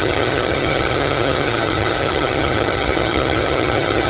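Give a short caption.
8 kW diesel air heater running, its blower pushing a steady rush of air with a faint hum from the fan motor. One owner calls it really quiet, like just a bunch of air.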